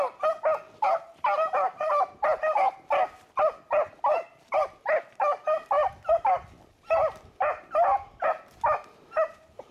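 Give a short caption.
A pack of beagles baying as they run a rabbit's track.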